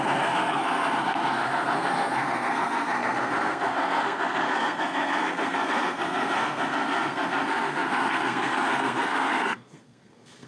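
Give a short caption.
Model B&O 0-10-0 steam locomotive with a TCS WOW Sound decoder playing its steam running sounds through the on-board speaker: a steady hissing chuff.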